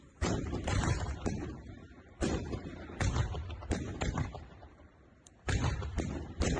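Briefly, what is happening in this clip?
Aerial fireworks going off in a rapid string of sharp bangs, in groups of two to four, as shells launch on sparking tails and burst overhead, each group dying away before the next.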